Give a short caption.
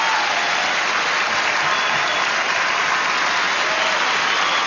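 Large arena audience applauding steadily, with occasional cheers rising above the clapping.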